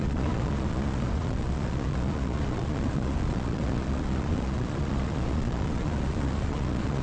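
Steady rushing of a flooded river, swollen with monsoon floodwater, pouring through rapids over boulders.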